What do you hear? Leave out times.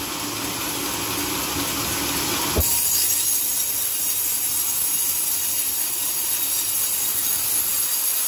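Band sawmill blade running through a coconut-palm log, a steady hissing whine.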